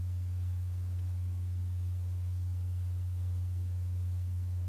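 A steady low hum, one unchanging low tone with no other sound over it.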